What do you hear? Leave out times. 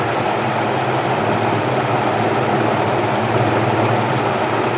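A steady mechanical hum and whir of a small running motor, unchanging throughout.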